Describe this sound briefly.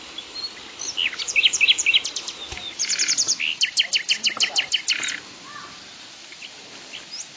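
Songbirds chirping and trilling in short bursts of quick repeated high notes, over a steady rush of running water from a small waterfall.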